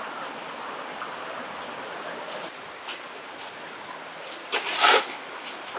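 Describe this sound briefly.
Common kingfisher calling.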